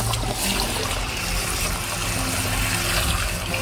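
Water from a garden hose pouring and splashing into the plastic tank of a backpack crop sprayer through its filter basket, steady throughout as the tank fills.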